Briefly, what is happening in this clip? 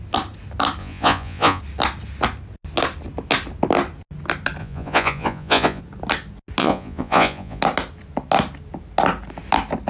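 Silicone pop-it fidget toys having their bubbles pressed in one at a time by fingertip, each press giving a sharp pop.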